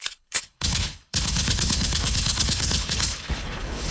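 Gunfire: two single shots, a short burst, then a long run of rapid automatic fire lasting about two seconds, which stops abruptly and leaves a fading echo.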